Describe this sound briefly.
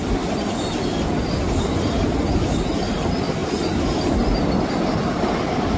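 Heavy surf breaking and churning over rocks.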